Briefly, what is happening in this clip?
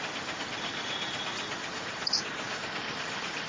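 Steady running noise of a vehicle heard from inside its cabin.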